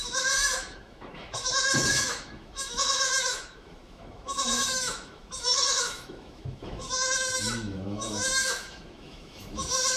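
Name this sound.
goat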